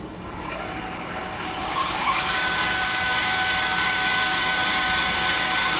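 Losmandy GM811G telescope mount's motors slewing: a high mechanical whine that ramps up about half a second in, gets louder about two seconds in and holds a steady tone, then winds down near the end. Heard in an echoey indoor room, which brings out the higher parts of the whine.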